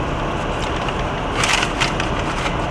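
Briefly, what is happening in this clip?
Steady background noise inside a car cabin.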